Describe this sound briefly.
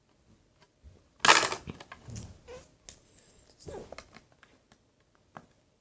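Plastic Lego bricks being handled and pressed together.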